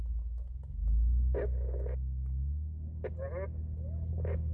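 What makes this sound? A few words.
car engine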